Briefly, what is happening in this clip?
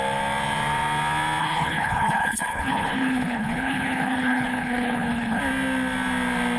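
Honda CBR1000RR Fireblade's inline-four engine heard from onboard while lapping a racetrack, the revs rising and falling several times as the bike accelerates and brakes.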